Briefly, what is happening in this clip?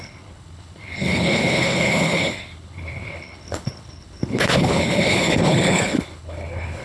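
A sleeping man snoring with his mouth open.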